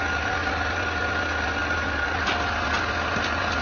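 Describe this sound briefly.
A steady machine hum with a high, steady whine, and a few scattered sharp clicks and taps.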